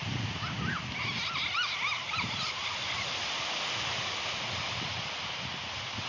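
Small waves breaking and washing up a sandy lake beach, with wind buffeting the microphone. A quick run of short, high chirping calls comes in between about one and three seconds in.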